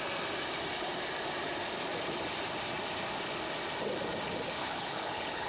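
Metal-cutting saw running steadily as it cuts through thin-walled exhaust stack pipe.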